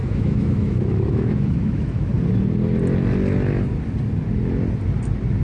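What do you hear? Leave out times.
Close road traffic: motorcycle and car engines running steadily.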